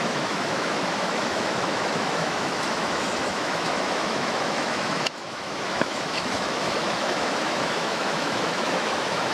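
Creek water running fast over rocks and riffles: a steady rushing hiss. It drops out abruptly for a moment a little past halfway, then carries on as before.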